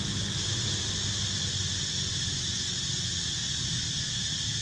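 Steady high-pitched drone of a chorus of insects, with a low steady hum underneath.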